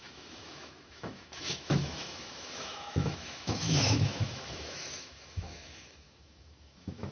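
Rustling and soft knocks of a person moving close to the microphone, clothing brushing past, loudest about four seconds in.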